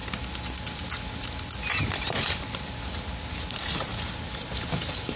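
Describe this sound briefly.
A pet rat's claws pattering and scratching as it moves over wood-shaving bedding, cardboard and a plastic pan, in quick light clicks.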